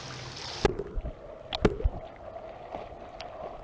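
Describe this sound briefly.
Swimming-pool water lapping and sloshing against a phone held at the water's surface.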